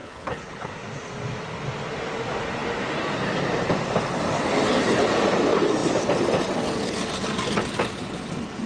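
Kintetsu Mowa 24 series electric inspection train pulling out and running past close by. It builds to its loudest about four and a half to five and a half seconds in, then fades. Its wheels clack over rail joints in pairs.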